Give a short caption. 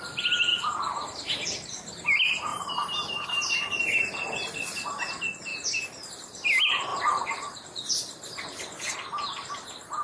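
Birds chirping in short scattered calls.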